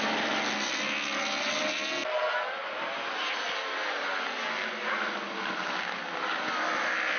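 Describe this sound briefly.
Several superbike racing motorcycles passing at speed in a pack, their engines revving up and down through the gears.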